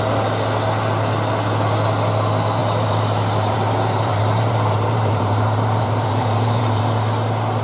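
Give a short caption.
Heavy diesel engines of loaded dump trucks labouring up a steep grade, a steady low drone.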